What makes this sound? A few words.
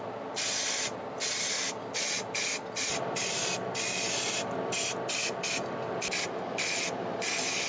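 spray paint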